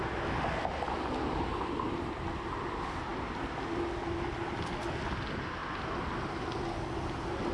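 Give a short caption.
Riding noise from a mountain bike on a paved city bike lane: a steady rush of wind and tyres rolling on pavement, with car traffic passing on the road alongside.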